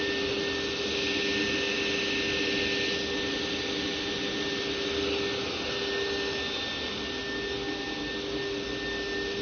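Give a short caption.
Martin sliding table saw coming up to speed and running steadily.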